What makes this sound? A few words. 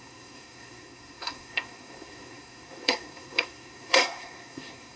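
mixer beaters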